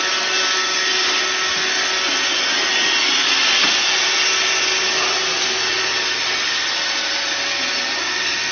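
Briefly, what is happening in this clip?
Roomba robot vacuum running steadily.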